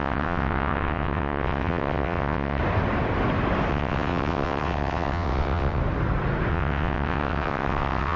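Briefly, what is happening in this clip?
Boeing 777 twin jet engines at takeoff power during its departure run: a loud, steady jet rumble, with gusty wind buffeting the microphone so the low end swells and drops unevenly.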